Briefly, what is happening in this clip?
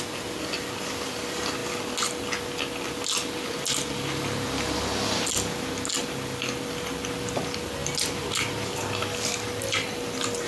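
Close-miked chewing and wet mouth clicks of a person eating rice and curry by hand, with soft squishing as fingers mix rice on the plate.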